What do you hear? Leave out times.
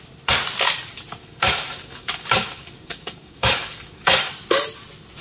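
Dry bamboo leaf litter and twigs rustling and crackling as they are handled and trampled, with about a dozen sharp cracks at uneven intervals over the rustle.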